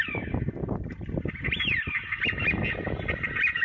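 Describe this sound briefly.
A flock of ducks and geese calling.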